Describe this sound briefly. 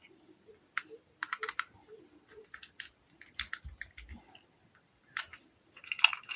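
Scattered small clicks and scrapes of hands working a plastic socket board: a screwdriver turning brass terminal screws and copper wires being handled.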